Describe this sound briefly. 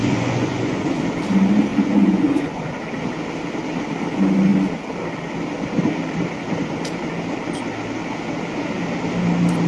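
Steady background room noise.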